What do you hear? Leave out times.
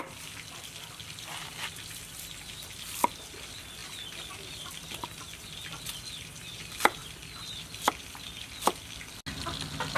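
Cleaver striking a wooden chopping board as pineapple is sliced.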